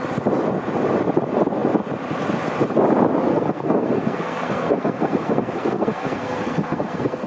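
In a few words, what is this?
construction machinery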